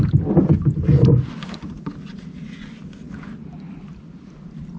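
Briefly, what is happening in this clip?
Canoe being paddled.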